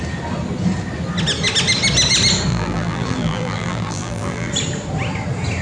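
A bird chirping: a quick run of short, high chirps lasting about a second near the middle, with fainter bird chirps around it.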